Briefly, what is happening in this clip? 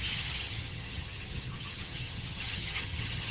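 Tank cars of a freight train rolling past.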